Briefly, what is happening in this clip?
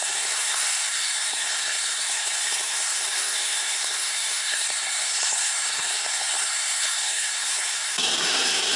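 Band saw running with a steady whine.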